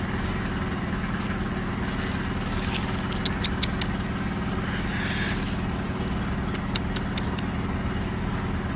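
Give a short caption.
A steady, unchanging low hum with an engine-like drone, and a few faint clicks scattered through it.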